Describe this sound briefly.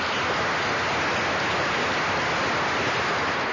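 A steady burst of hiss-like noise, like static or rain, added to the soundtrack.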